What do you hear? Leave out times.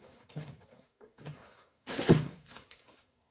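Handling noise: rustling and scraping.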